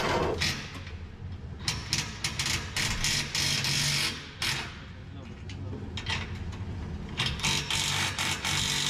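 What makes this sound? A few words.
impact driver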